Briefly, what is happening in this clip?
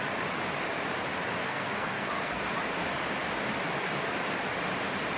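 Heavy rain falling, heard through an open window as a steady, even hiss without let-up.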